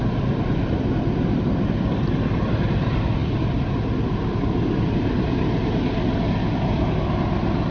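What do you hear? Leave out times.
Five GE diesel-electric freight locomotives (C44EMi, AC44i and C30-7) working hard up a steep grade with a heavy loaded freight train: a steady low engine drone that grows gradually louder as the train approaches.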